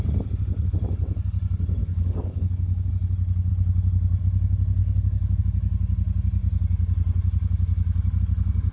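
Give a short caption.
2018 Triumph Bonneville Speedmaster's 1200 cc parallel-twin engine idling steadily.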